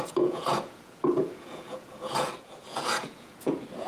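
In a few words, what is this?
hand plane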